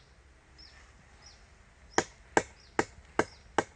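Five sharp knocks on the wood of an agarwood tree trunk, evenly spaced at about two and a half a second, beginning about halfway in.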